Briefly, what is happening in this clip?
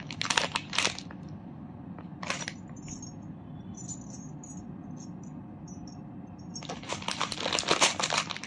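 Jewellery and its wrapping being handled.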